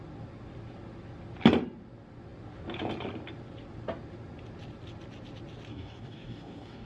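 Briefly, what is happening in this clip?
Solenoid valve parts being washed by hand in a stainless steel bowl of soapy water.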